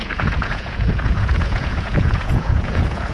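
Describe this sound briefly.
Mountain bike riding over rough trail: wind buffeting the camera microphone as a dense low rumble, with irregular rattles, clicks and knocks from the tyres, chain and frame over stones.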